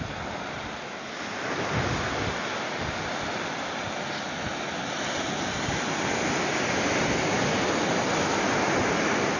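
Low surf breaking and washing up a sandy beach, growing louder about one and a half seconds in, with wind buffeting the microphone now and then.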